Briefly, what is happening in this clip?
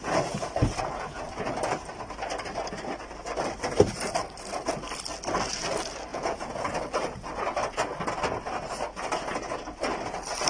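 Heavy rain falling steadily on the car, heard from inside the cabin as a dense patter of drops.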